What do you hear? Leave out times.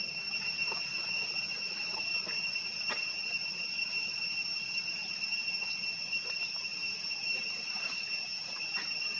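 Insects droning, one steady high-pitched tone with a fainter higher one above it, unbroken throughout, with a few faint clicks.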